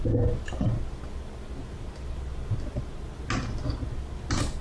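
A handful of short plastic clicks and knocks, the loudest about a third of a second in, from hands working inside an opened Dell Latitude D630 laptop, pulling the Wi-Fi antenna cables out of their routing channels.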